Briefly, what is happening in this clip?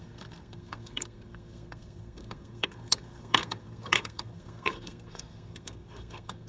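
Hand ratchet on a swivel extension clicking in irregular runs as it tightens a starter mounting bolt, with metal taps of the tool against the engine.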